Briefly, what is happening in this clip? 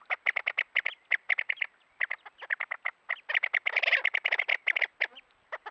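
Breeding pied avocets calling: loud, rapid runs of short, high repeated notes in several long bouts with brief pauses, the argumentative calling of avocets with young.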